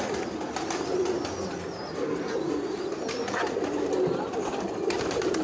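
Domestic pigeons cooing, with several low, wavering coos overlapping one another. A few sharp clicks come near the end.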